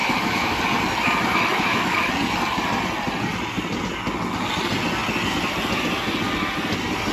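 Milking parlour machinery running steadily: a continuous mechanical drone and hiss from the milking system as clusters are put on the cows.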